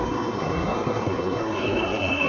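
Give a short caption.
Steady low background rumble and hiss, unchanging throughout.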